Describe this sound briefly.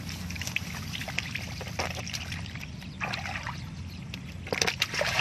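Shallow muddy water splashing and sloshing in irregular bursts as someone wades through it and scoops with a plastic basket, over a steady low rumble.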